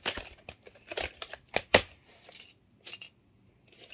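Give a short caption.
A plastic VHS clamshell case and cassette being handled.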